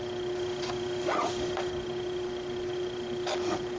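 Soft strokes of a small flat paintbrush on the painting surface: a short scratchy swish about one and a half seconds in, then a few light ticks. A steady electrical hum runs underneath.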